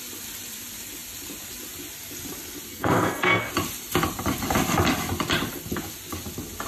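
Sausage, pepper and onion filling sizzling in a frying pan; about three seconds in, a wooden spoon starts stirring it, with a run of irregular scrapes and knocks against the pan.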